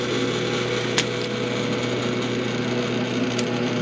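MakerBot Replicator Z18 3D printer running, with the steady whine and hum of its stepper motors as it prints. Two small sharp clicks, about a second in and near the end, as the printed plastic chain is snapped off its raft.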